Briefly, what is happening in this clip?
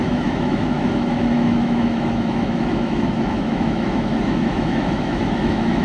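Indian Railways WDG-3A diesel locomotive's 16-cylinder ALCO 251 engine idling steadily while the locomotive stands still.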